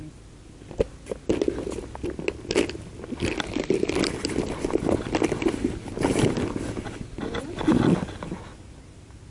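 Close handling noise from fishing tackle: a sharp click, then irregular clicking, scraping and rustling of a plastic tackle box and gear that stops shortly before the end.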